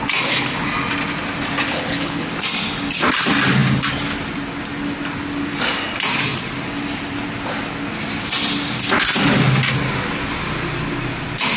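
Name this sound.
welding machine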